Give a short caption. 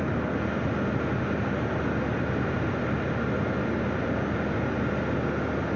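ZCU-20 diesel-electric locomotive running steadily under a constant hiss.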